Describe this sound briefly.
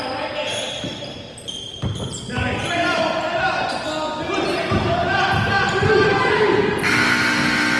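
Basketball dribbling and bouncing on a hardwood gym floor among players' and spectators' shouts, with the echo of a large gym.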